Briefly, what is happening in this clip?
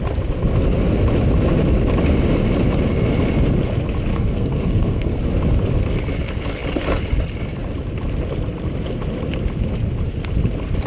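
Mountain bike rolling and rattling down a rough dirt singletrack, with wind rumbling on the helmet or handlebar camera's microphone. The noise swells and eases as speed changes, and a few sharp knocks come from the bike hitting rocks.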